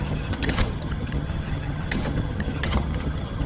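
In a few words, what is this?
stylus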